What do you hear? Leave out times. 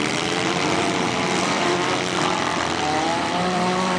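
Several demolition derby car engines revving hard at once, their pitches rising and falling as the cars accelerate and back off, with a few short bangs.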